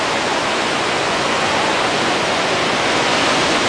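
Heavy surf from hurricane swells breaking and churning as white water over a rocky shore: a steady, unbroken rush of water with no single wave standing out.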